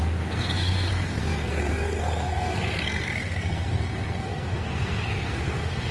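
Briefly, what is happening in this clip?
Road traffic: a steady low rumble of passing vehicles with a few short horn toots.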